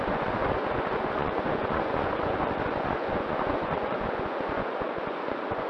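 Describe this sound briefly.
Loud, steady rush of air and wind buffeting on the microphone of a camera mounted on a Mini Talon RC plane in flight, crackling in the low end. Under it runs a faint steady tone from the plane's Sunnysky 2212 brushless motor and propeller.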